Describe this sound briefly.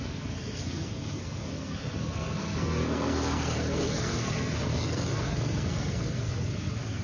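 A steady, low engine drone hums in the background.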